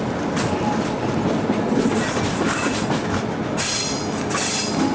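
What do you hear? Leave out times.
Passenger train coaches rolling through station pointwork, wheels clacking over the joints and crossings.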